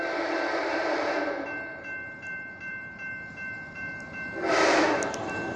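Approaching passenger train's locomotive horn sounding for a grade crossing: one long blast near the start and a shorter one near the end. Behind it the crossing's warning bell rings steadily.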